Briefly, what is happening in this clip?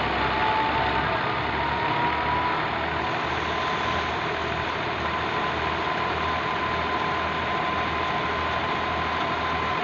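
Tractor diesel engine running steadily under load while it drives a belt-powered thresher threshing mustard stalks.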